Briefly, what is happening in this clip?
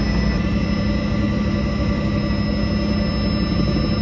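Helicopter engine and rotor noise heard from inside the cabin in flight: a loud, steady drone with a thin, steady whine over it.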